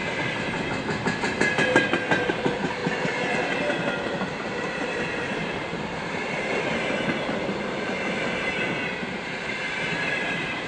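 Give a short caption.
Long container freight train behind a VL80S electric locomotive rolling past close by: a steady rumble of wagon wheels with repeated clicking over rail joints and a wavering high-pitched squeal.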